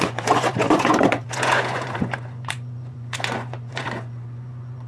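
Plastic pouch of dry cat food crinkling as it is pulled out and handled. There is a dense rustle at first, then a few separate sharp crackles about three to four seconds in.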